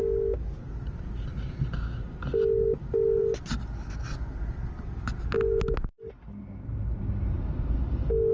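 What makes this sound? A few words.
telephone ringtone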